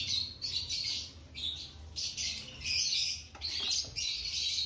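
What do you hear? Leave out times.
Lovebird chirping in rapid high-pitched bursts, on and off, with short pauses between runs.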